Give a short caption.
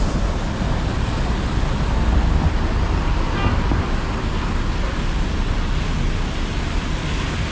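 City traffic on a rain-soaked road: buses and cars passing with a hiss of tyres on wet pavement over a steady low rumble.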